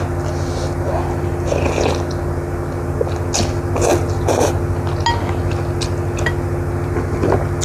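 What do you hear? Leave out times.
Close-miked chewing of instant noodles and meatballs, with scattered short wet clicks and smacks, a few of them louder, over a steady low hum.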